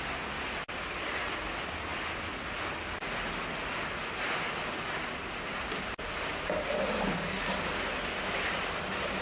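Steady rushing hiss of a portable gas stove burner under a steel pot of water. About six and a half seconds in there is a single sharp knock, as the metal ladle hits the pot while stirring.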